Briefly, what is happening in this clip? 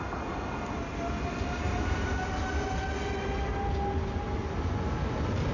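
An SNCF BB 22200 electric locomotive hauling passenger coaches passes close by with steady wheel-on-rail noise.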